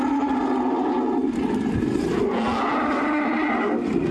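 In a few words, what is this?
elephant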